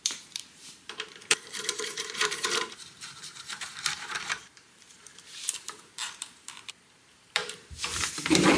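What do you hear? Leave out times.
Irregular clinks, knocks and rattles of hand tools and metal parts as the fuel tank is unbolted and lifted off a small portable generator, with short scraping stretches between the knocks.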